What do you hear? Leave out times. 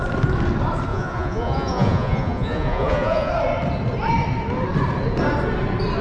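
A basketball bouncing on a hardwood gym floor amid the overlapping voices and shouts of children and spectators, echoing in a large hall.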